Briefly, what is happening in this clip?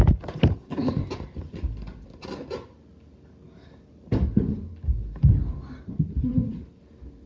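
A string of thumps and knocks.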